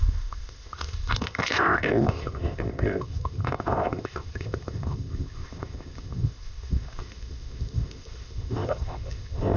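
Muffled sound of water around a camera at and below the surface: a steady low rumble with several louder bursts of sloshing, the loudest about one to two seconds in and another near the end.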